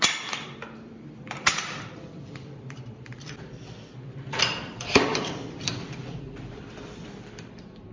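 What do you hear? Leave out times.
Battery-powered hydraulic pipe press tool crimping a brass press fitting onto plastic pipe.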